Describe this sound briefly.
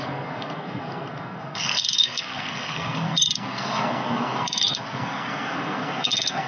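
Hand ratchet clicking in four short runs as it is swung back and forth, turning a spark plug into the cylinder head of a Nissan VQ35HR V6.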